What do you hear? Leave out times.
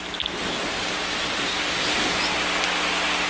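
Low handling and rustling noise over a faint steady hum.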